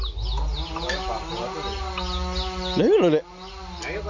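Brahman-cross cattle mooing: one long, steady moo lasting about two and a half seconds, with small birds chirping throughout.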